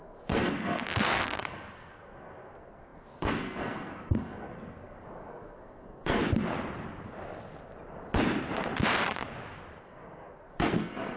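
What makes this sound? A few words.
fireworks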